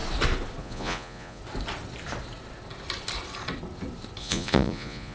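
Telescoping whip antenna being collapsed by hand: a string of faint, irregular clicks and taps, with a few sharper ones in the second half.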